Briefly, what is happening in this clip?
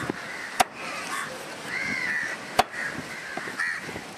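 Large knife chopping trevally into pieces on a wooden block.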